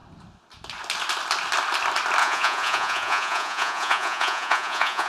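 Audience applauding, many hands clapping together; the clapping starts about half a second in after a brief hush.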